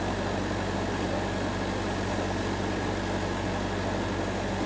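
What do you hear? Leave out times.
Large band sawmill running steadily while its blade saws through a cypress log: a constant machine drone with no pauses or changes in pitch.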